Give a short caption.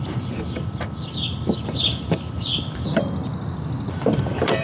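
Metal hinge and leaf-support hardware being screwed onto a wooden table.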